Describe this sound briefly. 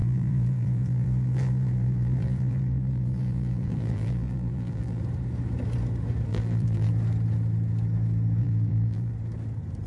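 Car engine and tyre rumble while driving on a paving-stone street, a steady low drone.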